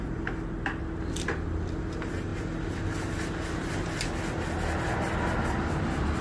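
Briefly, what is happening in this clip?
Paint roller rolling thick primer over a wooden cabinet top: a soft, sticky rolling noise over a steady low hum, with a few light clicks.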